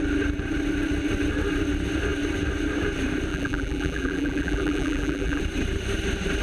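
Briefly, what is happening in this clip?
Cross-country rally car's engine running hard under load, with rumble of the tyres on a dirt track.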